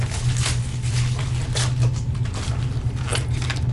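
Cardboard trading-card boxes and packs being handled: scattered light rustles and knocks over a steady low hum.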